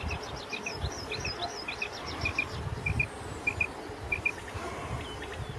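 Common quail singing: sharp, clipped notes in quick pairs, repeated about every half second and stopping about three-quarters of the way through. A faster run of higher, thinner notes sounds with it for the first half.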